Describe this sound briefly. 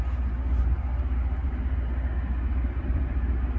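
LORAM rail grinder approaching slowly, its diesel engines giving a steady low rumble with a constant hum.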